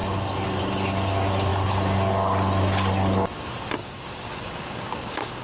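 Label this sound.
digging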